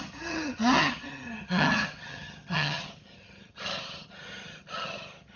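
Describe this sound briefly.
A man grunting and groaning with strain, as if pushing a heavy load.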